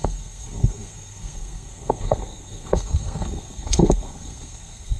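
Irregular knocks and bumps of rod, reel and hands against a plastic sit-on-top kayak while a small fish is reeled in, with a sharper clatter about four seconds in.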